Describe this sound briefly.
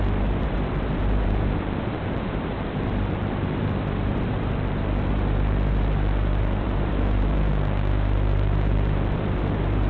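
Bfight 210 racing quadcopter's motors and propellers in flight: a loud, steady buzz whose low pitch shifts a little with throttle, heard through the FPV goggles' video-link recording under a dense hiss.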